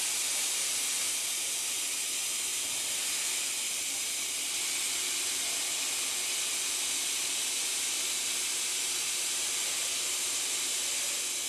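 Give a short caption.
Double-head cutting saw running, its two circular saw heads spinning with a steady, high-pitched hiss.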